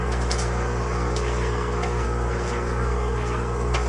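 A few light clicks and taps from a playing card being handled in the fingers, over a steady low electrical hum.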